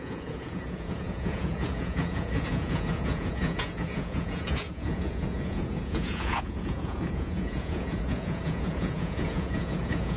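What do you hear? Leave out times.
Large steam traction engine working, its exhaust chuffing in a fast, even rhythm with mechanical clatter.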